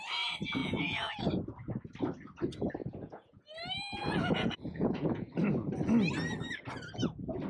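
High-pitched laughing and squealing in several bursts, with the pitch swooping up and down.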